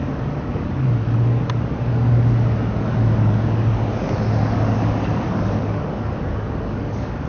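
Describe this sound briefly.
Motor vehicle traffic.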